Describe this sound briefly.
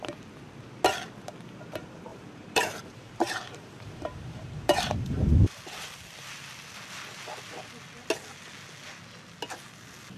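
Glass noodles and prawns sizzling in a metal wok as a metal spatula stirs and tosses them, with sharp, irregular clanks of the utensil against the pan over a steady frying hiss.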